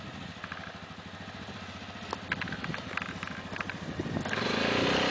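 ATV engine running with a fast, even firing pulse, swelling louder near the end. A few light clicks come in the middle.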